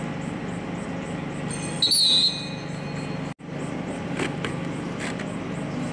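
Referee's whistle blown once, a short trilling blast about two seconds in, just after the last seconds of the bout's countdown run out, over the steady murmur of a large crowd. The sound cuts out briefly past the middle.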